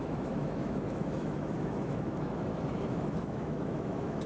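Steady low cabin noise of an airliner in flight: engine and airflow sound heard from inside the passenger cabin, even and unchanging.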